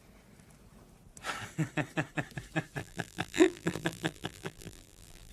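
A man laughing in a long run of short, even pulses, about five a second, starting about a second in after faint room tone.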